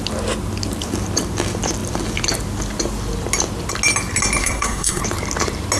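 Close-up mouth sounds of biting and chewing a soft mini pizza. From about halfway in, a metal spoon stirs coffee in a glass mug, clinking against the glass in quick ringing taps.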